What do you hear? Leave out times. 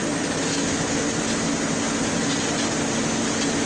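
CNC pipe-cutting machine's chuck drive slowly rotating a clamped steel pipe: a steady mechanical hum with a constant low tone.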